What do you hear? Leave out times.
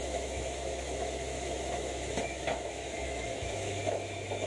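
Gas wok burner running: a steady rushing with a low hum underneath and a few light clicks and knocks.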